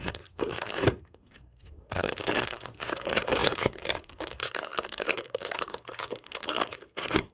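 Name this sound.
plastic wrapper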